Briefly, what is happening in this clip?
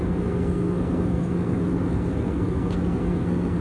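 Airbus A320 cabin noise in flight on approach: a steady drone of the engines and rushing airflow, with a constant low hum running through it.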